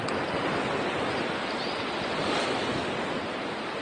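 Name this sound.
ocean surf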